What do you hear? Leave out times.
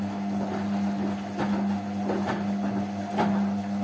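Two front-loading washing machines, a Hotpoint Ariston and a Rainford, running a wash: a steady motor hum with many small ticks as the drums turn the laundry.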